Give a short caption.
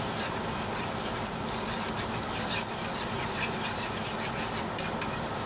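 Minced garlic sizzling gently in oil in a nonstick frying pan, stirred with a spatula that scrapes and taps the pan a few times.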